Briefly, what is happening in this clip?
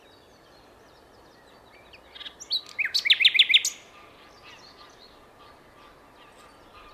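Small songbirds chirping.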